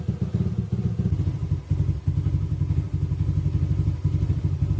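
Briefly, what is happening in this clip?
Motorcycle engine idling steadily, a fast even run of exhaust pulses.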